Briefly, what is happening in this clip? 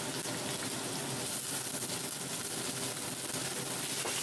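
Diced pork belly sizzling in hot oil in a wok, stirred and tossed with a metal spatula that clicks and scrapes against the pan now and then.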